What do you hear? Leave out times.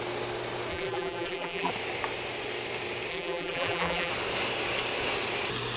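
Pork cubes frying and sizzling in oil in an enameled cast-iron skillet, a steady hiss that jumps in level at several points.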